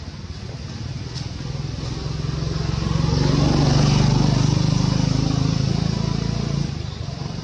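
A motor vehicle passing. Its engine noise builds over the first few seconds, is loudest in the middle, and drops off suddenly near the end.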